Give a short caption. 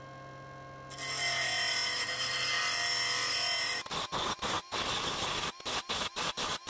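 Parkside disc sander switched on and spinning up to a steady motor hum.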